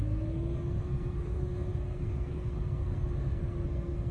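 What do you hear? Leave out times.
A whine from the Great Wall Florid 1.5 VVT while driving, over road and engine rumble.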